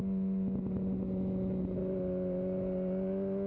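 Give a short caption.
A 2005 Yamaha R1's inline-four engine pulling hard on track, its pitch climbing and falling as the rider works the throttle and gears.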